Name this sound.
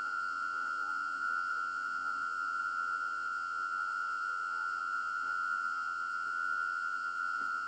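insect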